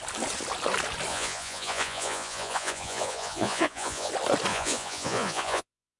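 Water splashing repeatedly as river water is scooped by hand and thrown onto an elephant's leg, with many small splashes over a steady wash of moving water. A brief cut-out near the end.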